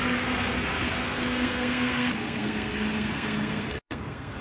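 An engine runs steadily with a hum. About two seconds in, the pitch and level drop slightly, and the sound cuts out for an instant about four seconds in.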